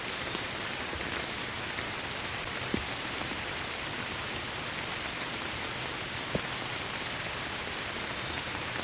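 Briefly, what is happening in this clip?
Steady rain falling and splashing on hard ground, with a few sharper single drop hits.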